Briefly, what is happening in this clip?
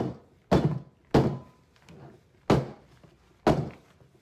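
A wooden loaf soap mold full of thick cold-process soap batter being banged down on a tabletop over and over.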